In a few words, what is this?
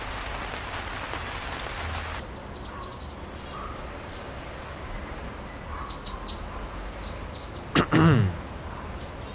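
rain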